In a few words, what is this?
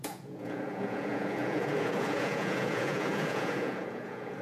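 blender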